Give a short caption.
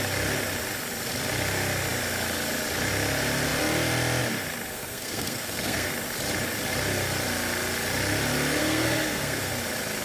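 Lego inline two-cylinder vacuum engine running and clattering as it spins a Lego centrifugal tachometer.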